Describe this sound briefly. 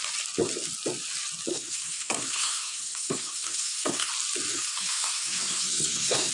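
Onions, tomatoes and green chillies sizzling in ghee in a frying pan, stirred with a wooden spatula that scrapes and knocks against the pan.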